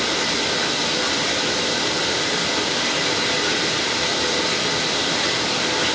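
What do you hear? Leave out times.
Top-loading washing machine running with water in the tub: a steady hum from the machine under continuous churning and splashing of water.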